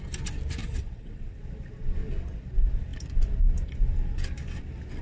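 Knife and fork cutting a grilled burger on its aluminium-foil wrapper: scattered clicks, scrapes and foil crinkles in two clusters, with a few dull thumps in the middle.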